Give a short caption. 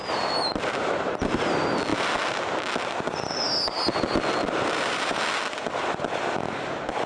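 Consumer aerial firework cakes firing a continuous barrage of bursts, with dense crackling and bangs.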